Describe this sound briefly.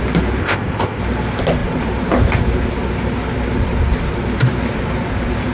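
Scattered light clicks and knocks from small objects being handled at a work table.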